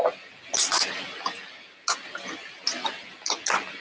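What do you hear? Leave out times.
Something being handled close to the microphone as a drink is grabbed during a rest.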